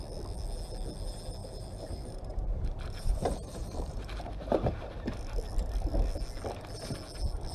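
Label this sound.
boat deck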